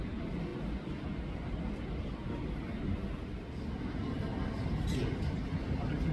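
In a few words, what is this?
jet aircraft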